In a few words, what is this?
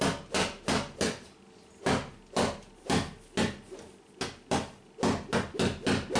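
cane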